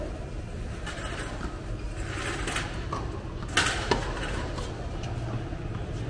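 Tennis balls struck by rackets during a doubles rally: fainter hits earlier, then a loud, sharp racket-on-ball hit about four seconds in, followed by a second sharp pop a moment later. A steady low hum runs underneath.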